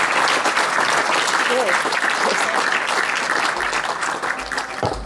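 Audience applauding, the clapping thinning and fading away over several seconds. A single sharp knock comes near the end.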